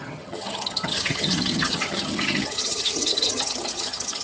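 Breaded pizza rolls deep-frying in hot oil in a wok: a steady crackling sizzle that gets louder about half a second in.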